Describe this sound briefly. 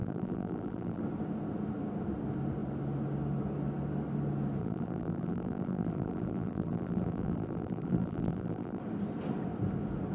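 Nissan Fuga 350GT's V6 engine and aftermarket quad-outlet exhaust droning inside the cabin while cruising, mixed with steady road and tyre noise.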